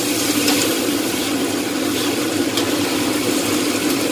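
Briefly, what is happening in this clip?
Stir-fry of long beans, tempeh and chicken gizzards sizzling steadily in a steel wok, with a metal spatula scraping and clinking against the pan a few times.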